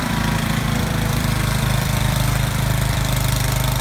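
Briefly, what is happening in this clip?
Gas engine of a two-stage snowblower running steadily as the machine clears snow and throws it out of the chute.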